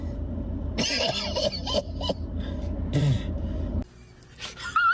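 A man coughing hard in short rough fits, over the steady low hum of a car's engine, as he chokes on cigarette smoke. The hum stops suddenly about four seconds in, and a brief wavering high-pitched tone follows near the end.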